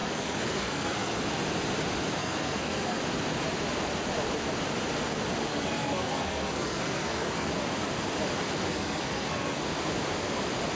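Shiraito Falls, a wide curtain of many thin streams falling about 20 m down a rock face into a pool, making a steady, loud rush of water. Indistinct voices of people are faintly heard beneath it.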